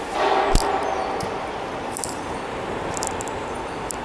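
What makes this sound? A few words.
factory ambience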